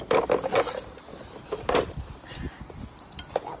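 Hand trowel digging in soil: a series of sharp scrapes and knocks, the loudest clustered in the first second, with more about two seconds in and near the end.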